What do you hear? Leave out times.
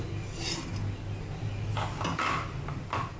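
Several short, sharp clinks and knocks of kitchenware.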